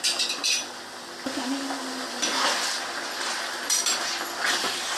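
A metal cooking utensil clinking and scraping against a frying pan as chopped goat offal is stirred in hot oil over a high flame. A quick run of sharp clinks comes in the first second, then a few spaced knocks, over a low sizzle of the meat frying.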